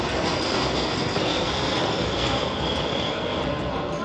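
Boeing C-17 Globemaster III's four Pratt & Whitney F117 turbofan engines, heard as loud, steady jet noise during a low, banking pass. A faint high whine sinks slightly in pitch through the middle.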